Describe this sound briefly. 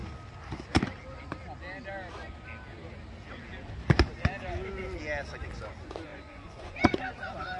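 Foam-padded LARP swords striking shields and each other in sparring: a series of sharp smacks at irregular intervals, with voices talking in the background.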